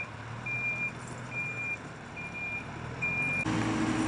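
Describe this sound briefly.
Diesel engines of snow-clearing machines, a road grader and a backhoe loader, running under load as they push snow.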